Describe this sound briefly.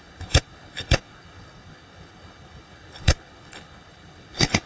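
Computer mouse button clicking.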